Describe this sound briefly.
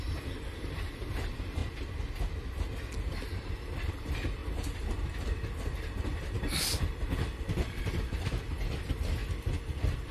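Passenger express coaches rolling past at speed: a steady rumble of wheels on rail with the clickety-clack of wheels over rail joints.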